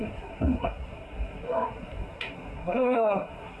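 A person's voice making short wordless sounds, then a drawn-out exclamation about three seconds in that rises and then falls in pitch. A single sharp click comes a little before it.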